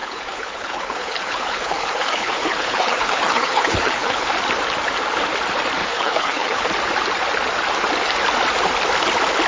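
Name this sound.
waterfall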